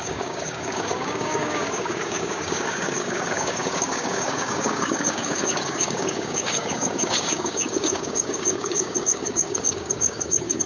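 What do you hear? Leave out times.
Insects trilling steadily in a fast, high-pitched pulsing chorus.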